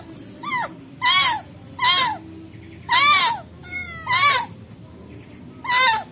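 Newborn kitten crying with a string of high, thin mews, about eight of them roughly a second apart, each rising and then falling in pitch, as it is rubbed dry with tissue.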